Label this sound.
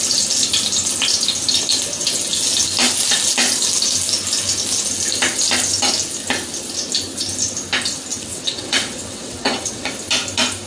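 frying garlic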